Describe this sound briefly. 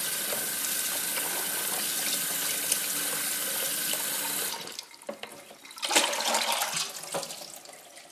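Kitchen tap running into a plastic colander, rinsing freshly boiled rice vermicelli. Softer splashing and a few knocks come first.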